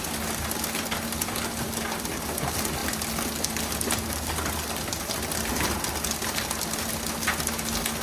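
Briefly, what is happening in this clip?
A fishing boat's engine runs steadily with a low hum under a constant hiss of splashing water. Scattered sharp knocks come as pole-caught tuna are swung aboard and land on the deck.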